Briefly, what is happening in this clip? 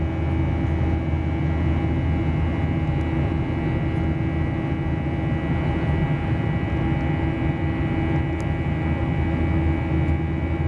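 Steady cabin noise inside a Boeing 737-700 climbing out after takeoff: its CFM56-7B turbofans and the rush of air over the fuselage, with a few constant engine tones running through the hum.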